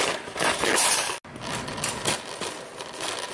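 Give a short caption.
Metal wire shopping cart rattling and clanking as it is pulled out of a row of nested carts and pushed along: a dense, irregular clatter of many short knocks.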